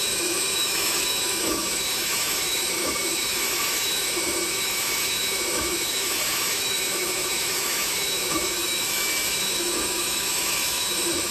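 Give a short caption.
Cordless drill spinning a small cylinder hone inside a hydraulic brake/clutch cylinder bore lubricated with WD-40, to clean up the bore.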